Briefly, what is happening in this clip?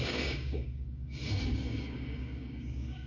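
Whirlpool 17 kg top-load washing machine running its automatic self-test.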